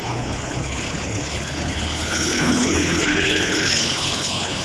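Street traffic: car and motorcycle engines running, with a vehicle passing closer and a little louder about two to three seconds in.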